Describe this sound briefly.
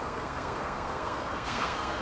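Road traffic on a city street: a steady hum of passing cars.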